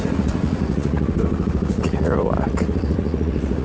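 A large truck engine idling close by, a steady, rapid low throb. A voice is heard briefly about two seconds in.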